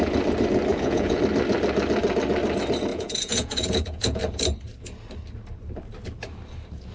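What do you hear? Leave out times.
Sailboat's engine running steadily under way.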